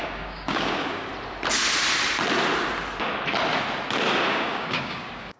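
Padel balls struck with rackets in a volley drill, about one sharp pop a second, each ringing on with a long echo. The sound cuts off abruptly near the end.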